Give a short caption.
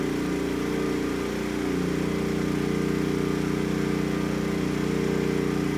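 Westinghouse WPRO8500 portable generator's single-cylinder engine running steadily under load, powering an electric oven through its preheat.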